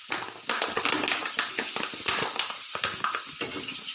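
Masala-coated fish pieces frying in hot oil with raw rice in a pan. A steady sizzle runs under a quick irregular run of scrapes and knocks as a utensil turns the pieces against the pan, starting about a third of a second in.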